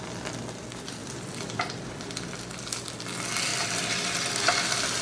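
Birria taco frying in oil in a pan: a steady sizzle that grows louder about halfway through as the taco is folded over with a spatula and tongs. A couple of light utensil clicks on the pan.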